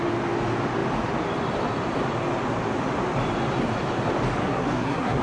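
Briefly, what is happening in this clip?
JR 103-series electric commuter train pulling away from the platform and running past, its traction motors humming over the rumble of the wheels. The sound grows louder as the train picks up speed.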